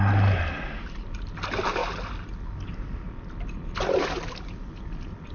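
Hooked smallmouth bass thrashing and splashing at the water's surface on the line, in short bursts about two seconds in and again about four seconds in.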